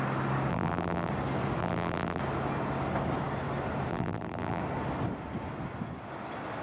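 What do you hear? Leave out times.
Peterbilt semi truck's diesel engine running as the rig moves slowly past.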